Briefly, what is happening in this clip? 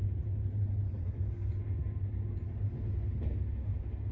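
Running noise of a moving passenger train heard from inside an LHB coach: a loud, steady low rumble.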